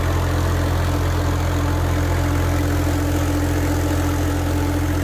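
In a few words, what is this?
diesel engine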